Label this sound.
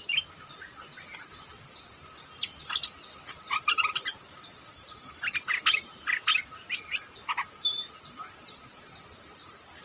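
bulbul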